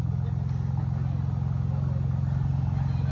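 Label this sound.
car engine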